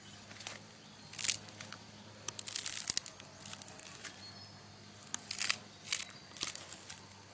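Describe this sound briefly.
Repeated sharp chopping strikes at an irregular pace, a blade cutting into palm tubers, with short pauses between runs of blows.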